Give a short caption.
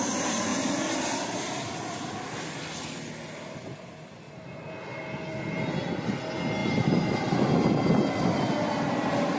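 Twin-engine jet airliners passing low overhead on final approach, their turbofan engines rumbling and whining. The first swells and fades with a sweeping pitch as it goes over.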